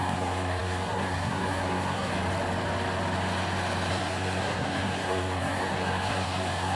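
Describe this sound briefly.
Bobcat 753 G-Series skid steer loader's Kubota diesel engine running steadily as the machine drives around.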